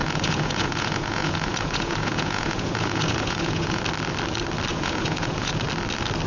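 Car driving on a city road, heard from inside the cabin through a dashcam microphone: a steady rush of road and engine noise with frequent, irregular small clicks.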